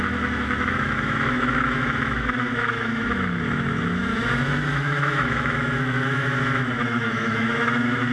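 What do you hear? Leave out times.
Brushless motors and propellers of a QAV400 quadcopter droning steadily, heard through its onboard camera.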